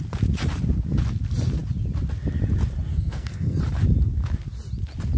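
Footsteps of people walking on a sandy, rocky dirt trail at a steady pace, over a low rumble.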